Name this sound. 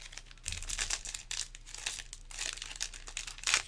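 card pack wrapper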